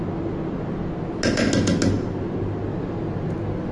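Five quick metallic clinks in just over half a second, about one and a half seconds in: a steel spoon striking the edge of a steel container as strained curd is knocked off it into the milk.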